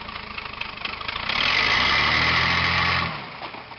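Nissan Patrol Y60's 4.2-litre diesel engine running at low revs, then revved hard for about two seconds under load as the truck climbs out of a hole, before dropping back to low revs.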